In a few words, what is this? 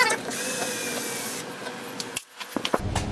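cordless drill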